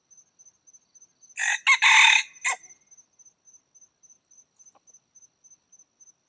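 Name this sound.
rooster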